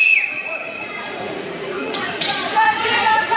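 Gym sounds during a free-throw setup: a brief high steady tone at the start, then voices calling out in the hall and a basketball bouncing on the hardwood floor.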